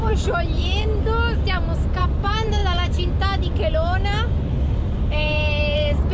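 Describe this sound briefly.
Steady low rumble of a camper van driving on the road, heard from inside the cab under a woman's talking and laughter.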